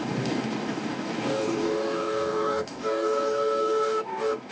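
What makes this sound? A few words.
steam whistle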